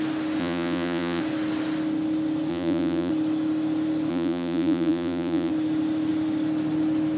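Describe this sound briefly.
Aquatic weed harvester's engine running steadily with a constant hum as it drives the mesh conveyor carrying water hyacinth.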